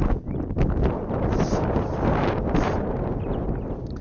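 Wind buffeting the microphone outdoors: a loud, low, uneven rush that swells and eases, with a couple of brief hissy gusts near the middle.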